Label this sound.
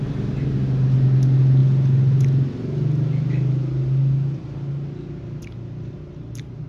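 engine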